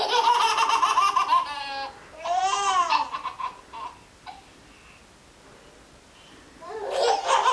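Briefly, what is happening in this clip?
Twin baby girls laughing and giggling.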